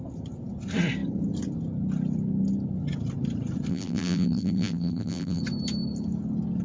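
Steady low hum inside a car cabin, with a paper food wrapper crinkling and chewing sounds over it. A faint high tone sounds for about two seconds midway.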